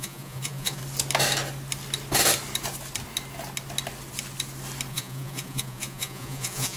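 German chiming mantle clock movement ticking steadily, its pallets striking the escape wheel teeth, while it is test-run after a pallet was lowered slightly to stop it catching. Two brief louder noises come about one and a half and two and a half seconds in.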